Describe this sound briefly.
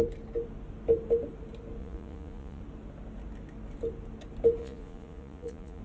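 Scattered soft taps and clicks of plastic model parts and small tools being handled at a workbench, a few close together at a time, over a faint steady hiss.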